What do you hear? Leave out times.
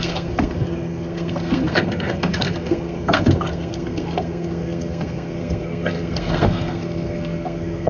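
Water splashing and pouring as a hooked yellow catfish is brought alongside a boat and gripped in the water, with a few sharp splashes standing out. A steady low hum runs underneath.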